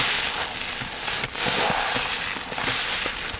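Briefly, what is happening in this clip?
A sponge loaded with thick soapy foam squeezed by hand over and over.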